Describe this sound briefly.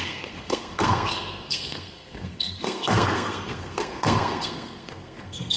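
Squash rally.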